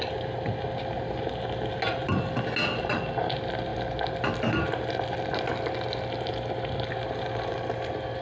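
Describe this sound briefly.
Sliced bananas frying in oil in a small electric pot, a steady sizzle throughout. Sharp clicks and knocks of a utensil against the pot come in between.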